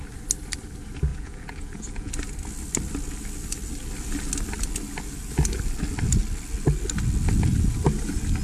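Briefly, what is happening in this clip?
Riding noise from a mountain bike on a dirt singletrack: wind buffeting the camera microphone and the tyres rumbling over the trail, with frequent clicks and rattles from the bike.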